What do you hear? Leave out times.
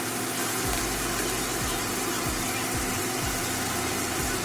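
Shrimp, spaghetti and garlic sizzling in olive oil in a frying pan, a steady crackling hiss with a few sharp ticks.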